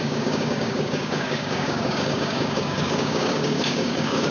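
Classic motorcycle engine idling steadily with a rapid, even firing beat.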